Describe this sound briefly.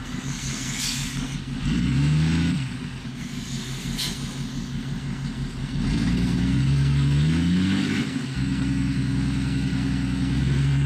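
Diesel engine of heavy earthmoving machinery, revving up and falling back again and again as the load changes. A few short, sharp high-pitched squeaks or clanks come through over it.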